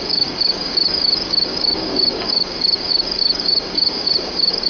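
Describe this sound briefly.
Distant jet noise from the Blue Angels' F/A-18 Hornet formation.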